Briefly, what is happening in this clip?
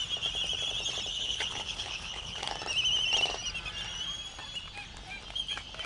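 Laysan albatross nesting colony: many birds calling at once in a steady high chatter.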